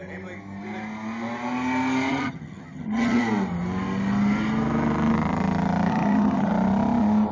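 Off-road 4x4 race truck engine running hard at high revs under load, its pitch climbing, breaking off briefly about two and a half seconds in, then rising again and held high until it falls away near the end.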